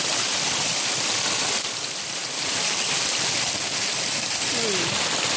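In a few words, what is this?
stream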